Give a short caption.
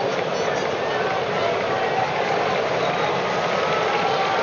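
Ballpark crowd noise.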